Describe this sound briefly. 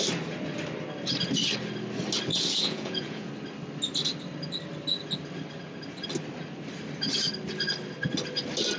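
Steady low rumble of a moving vehicle heard from inside.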